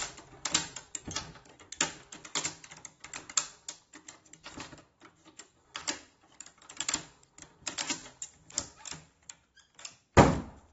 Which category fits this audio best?
Sound effects > Objects / House appliances